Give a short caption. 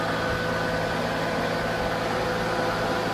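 Neato Botvac D7 robot vacuum running: a steady whir from its suction fan and brush.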